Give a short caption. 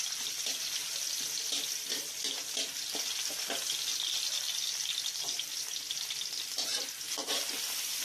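Chopped garlic and onion sizzling in oil in a wok as they are sautéed, with a spatula scraping and tapping against the pan now and then.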